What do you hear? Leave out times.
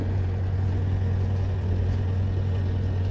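Heavy diesel earthmoving machinery running with a deep, steady engine drone.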